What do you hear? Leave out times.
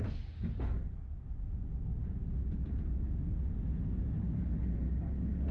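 Electric tram running on street rails, heard from inside the driver's cab: a steady low rumble of motors and wheels on the track, with a few sharp clicks and knocks.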